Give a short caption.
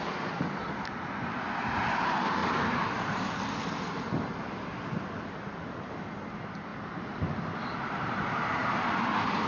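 Road traffic noise.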